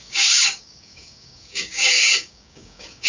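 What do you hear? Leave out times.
Badminton racket stringing work: short swishes of string being drawn through the frame among sharp clicks and knocks of clamps and tools, in irregular bursts with gaps between.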